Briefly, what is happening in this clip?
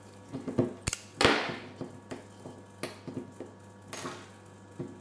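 Small clicks, taps and a brief scrape of hard plastic and metal as fingers work a Campagnolo QS shifter body to get a small washer out of it.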